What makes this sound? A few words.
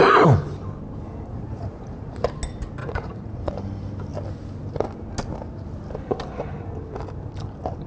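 cough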